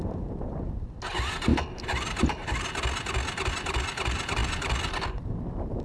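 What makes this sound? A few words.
ATV engine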